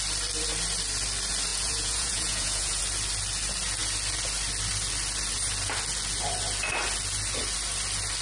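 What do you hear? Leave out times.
Onions and tomatoes sizzling steadily in a frying pan while red masala powder is spooned onto them.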